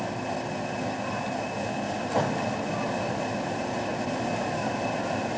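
Passenger train running slowly into a station: a steady rumble of wheels and carriages with a faint steady whine, and a single knock about two seconds in.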